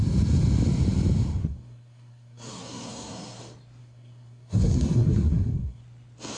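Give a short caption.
A person snoring loudly.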